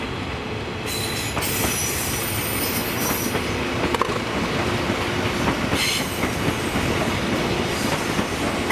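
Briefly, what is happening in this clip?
A 189 series electric train running on rails.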